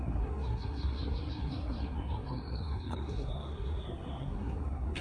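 A songbird singing: a quick run of about eight short high notes, then one long thin whistle that slowly falls in pitch, over a steady low rumble.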